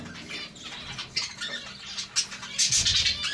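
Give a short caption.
Budgerigars chattering: a steady stream of quick high chirps and squawks.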